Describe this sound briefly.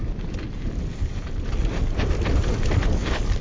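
Fat knobby tyres of an off-road wheelchair rolling down a gravel and dirt track.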